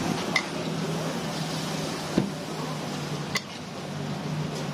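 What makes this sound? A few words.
wok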